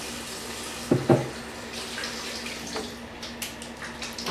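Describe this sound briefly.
Tap running into a bathroom sink, a steady rush of water.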